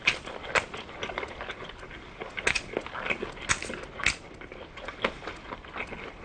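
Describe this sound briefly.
Close-up chewing and mouth sounds of someone eating oven-baked chicken drumstick meat pulled off the bone: many quick wet clicks and smacks.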